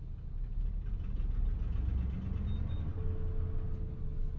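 Nissan Diesel RF8 V8 diesel engine of a city bus running under load, heard from a rear seat inside the cabin as a deep, steady rumble coming up through the floor. A steady higher tone joins it for about the last second and a half.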